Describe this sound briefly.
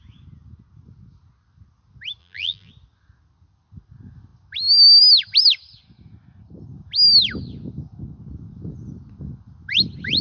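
Shepherd's whistle commands to a working sheepdog.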